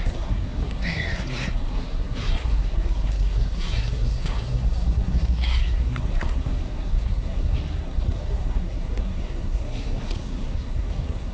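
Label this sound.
birds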